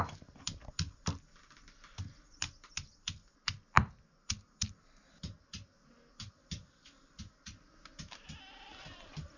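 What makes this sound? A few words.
knocking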